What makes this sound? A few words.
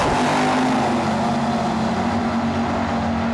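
drag car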